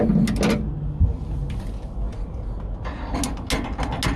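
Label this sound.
spoon and saucepan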